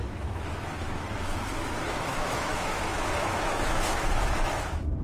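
Steady rushing noise of wind buffeting the microphone over tyre hiss on a wet road, with a low rumble underneath; it cuts off suddenly about four and a half seconds in.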